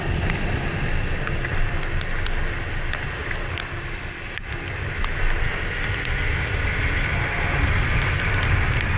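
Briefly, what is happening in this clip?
Onboard riding noise from a Kymco Like 125 scooter on a rain-wet road: a steady rush of wind and wet-road noise over a low rumble, with scattered sharp ticks.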